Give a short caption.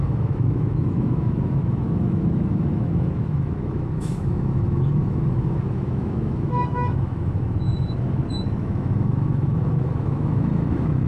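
Riding a motorcycle through city traffic: its engine running under a steady low rumble of road noise.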